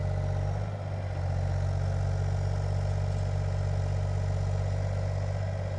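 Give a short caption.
Yanmar mini excavator's diesel engine running steadily as the arm and bucket move boulders, its note rising and falling slightly with load.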